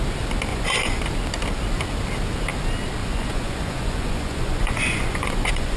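Light clicks and knocks of handling on a plastic kayak hull as a measuring strip and a caught largemouth bass are moved about, in two short clusters, about a second in and about five seconds in, over a faint steady hiss.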